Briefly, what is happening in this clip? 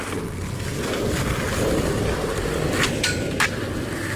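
Skateboard wheels rolling steadily over asphalt. The board makes several sharp clacks as it is popped and landed during tricks.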